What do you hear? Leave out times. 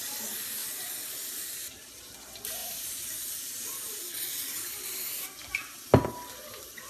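Aerosol cooking spray hissing onto the plates of a mini waffle maker in two bursts.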